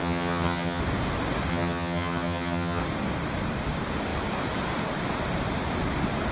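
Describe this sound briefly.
Heavy sea surf breaking over offshore reefs and rocks and washing over a stone harbour wall: a steady, continuous rush of waves with no distinct single crashes.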